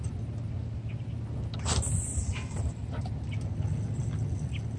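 Steady low wind rumble on the microphone, with faint short chirps scattered through it and a brief rustle about one and a half seconds in.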